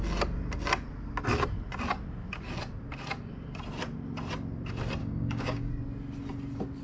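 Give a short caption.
Knocks and rubbing on wooden ramp boards as tools are handled on them.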